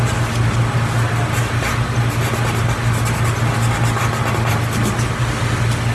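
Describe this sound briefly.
Watercolor colored pencil scratching across watercolor paper in repeated short strokes as fern leaves are drawn. A steady low hum runs underneath.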